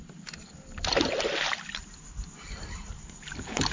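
Water splashing beside a kayak as a hooked black drum thrashes at the surface near the landing net: a short burst of splashing about a second in, then choppier, louder splashes near the end.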